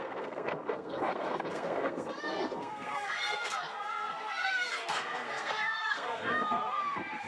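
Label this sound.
crowd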